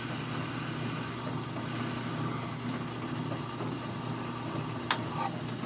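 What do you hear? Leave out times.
Metal lathe running steadily.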